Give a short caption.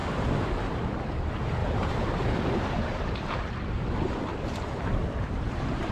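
Small waves washing onto a pebble beach, with wind buffeting the microphone.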